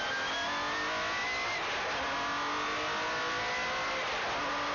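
Metro 6R4 rally car's 3.0-litre V6 engine heard from inside the cabin under hard acceleration. Its pitch climbs, drops sharply at a gear change about two seconds in, climbs again, and dips once more near the end.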